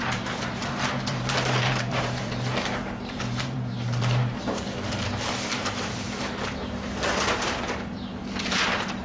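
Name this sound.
paper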